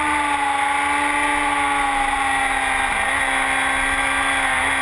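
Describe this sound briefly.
Honda CBR1000RR's inline-four engine running hard through a full Akrapovic exhaust. The revs climb and fall again and again.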